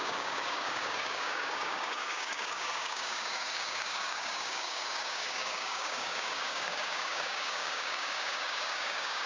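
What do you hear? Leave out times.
Steady rolling rumble and clatter of an O-gauge model train running along the track: a Williams Jersey Central FM Trainmaster diesel locomotive pulling Lionel C&O hopper cars. The sound stays even throughout, with no horn.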